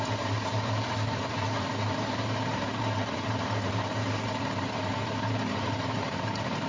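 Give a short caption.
Metal lathe running steadily with a constant low hum as its cutting tool turns a crankshaft journal, peeling off long ribbons of metal chips.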